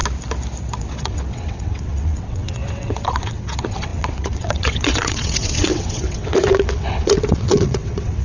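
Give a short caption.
Handling noise from a plastic-bottle fish trap and its line.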